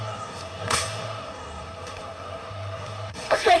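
A single sharp tap about a second in, over a faint steady hum; a voice starts speaking near the end.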